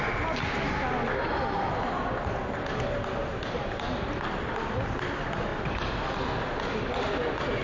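Table tennis balls clicking off bats and tables from several matches going on at once, a stream of irregular sharp ticks over a steady murmur of voices in a large hall.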